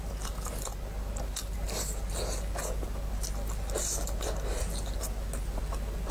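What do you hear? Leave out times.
Close-up eating of glazed pork ribs: biting and chewing the meat off the bone, with many short wet clicks throughout, over a steady low hum.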